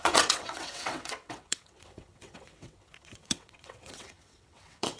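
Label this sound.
television parts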